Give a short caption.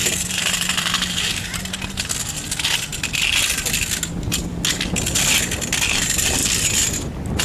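Kick scooter wheels rolling over concrete skatepark ramps, a continuous rough rolling hiss broken by several sharp clicks and rattles from the scooters.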